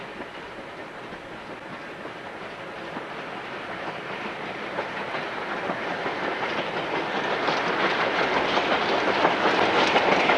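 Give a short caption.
Metre-gauge steam train hauled by a 1923 Mallet locomotive approaching and running past close by: the running noise of the train builds up, and the coaches' wheels rattle over the rails as they pass.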